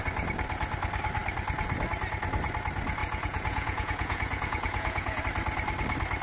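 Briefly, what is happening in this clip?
Single-cylinder diesel engine of a two-wheel power tiller running with a steady, rapid beat of firing strokes while it drives the tiller through the mud under load.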